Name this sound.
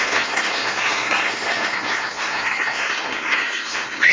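applause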